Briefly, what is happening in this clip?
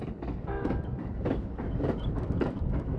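Running noise of a JR East local train heard from inside the front car.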